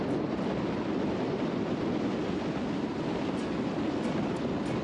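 Loud, steady rushing noise of wind buffeting the microphone from a moving car.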